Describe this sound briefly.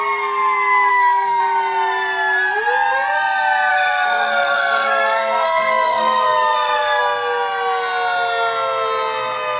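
Several fire trucks' sirens wailing at once, their rises and falls overlapping out of step.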